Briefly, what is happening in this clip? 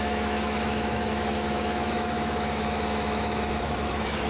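Tormach PCNC milling machine running a CNC pass.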